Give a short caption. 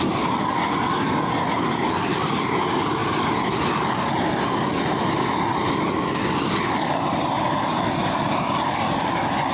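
Propane weed-burner torch running, a loud steady rush of flame as it is played over pine boards to char their surface.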